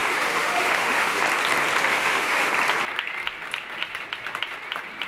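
Large audience applauding in a standing ovation at the end of a speech, dense and loud at first. About two and a half seconds in it drops suddenly to thinner, separate claps.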